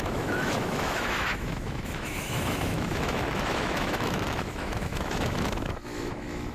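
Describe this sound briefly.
Heavy wind buffeting the microphone of a moving bike.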